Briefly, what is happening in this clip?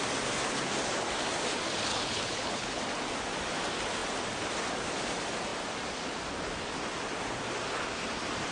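Breaking surf and wind noise on the microphone, steady throughout.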